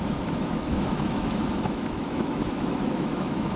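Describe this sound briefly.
Longboard wheels rolling steadily over a paved path, a continuous low rumble with scattered faint ticks.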